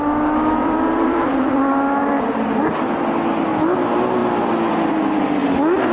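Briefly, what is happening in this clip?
Porsche 992 GT3's naturally aspirated flat-six, breathing through a valved stainless sport exhaust with 200-cell headers with the valves open, accelerating hard as the car drives by. The engine pitch climbs in long pulls, each cut off by an upshift.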